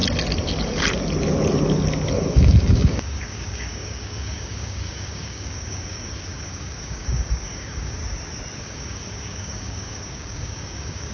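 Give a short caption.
Insects, crickets among them, chirring steadily in the background.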